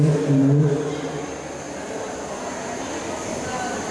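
Two short held voice-like tones in the first second, then the steady murmur of a crowd talking in a large hall.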